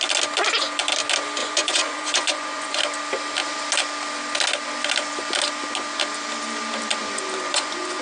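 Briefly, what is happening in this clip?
Knife and fork clicking and scraping against a nonstick skillet while pulling apart cooked pork shoulder, in irregular bursts of short clicks. A steady hum runs underneath.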